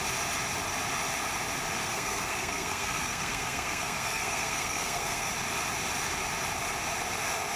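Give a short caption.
F/A-18 jet engines running at full power on a carrier steam catapult, a loud steady jet noise.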